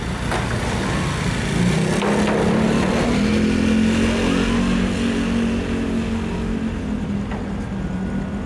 Cianjhen, Kaohsiung - The park at night